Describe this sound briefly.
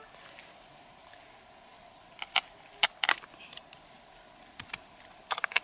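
Loose freshwater pearls clicking together in a hand and against an open freshwater mussel shell: scattered small clicks and taps.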